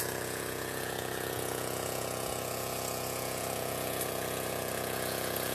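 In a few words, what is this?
sprayer engine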